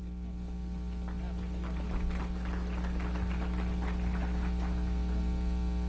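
Loud, steady electrical mains hum with a ladder of overtones. Light, scattered hand clapping from a few people runs over it from about a half to four and a half seconds in.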